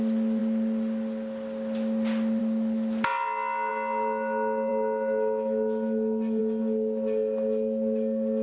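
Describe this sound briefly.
A large bronze blagovest.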